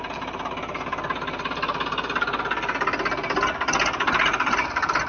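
Toy tractor running with a fast, steady mechanical rattle like a small engine, getting somewhat louder about two-thirds of the way in.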